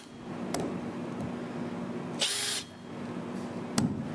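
Electric drill-driver whining as it turns a bit in silicon bronze Frearson-head wood screws in a boat's plywood bottom. A run stops just after the start and a second short burst comes a little past the middle, with a sharp click near the end.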